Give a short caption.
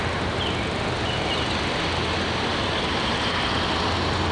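Steady outdoor ambient noise with a low hum underneath and a few faint, short high chirps.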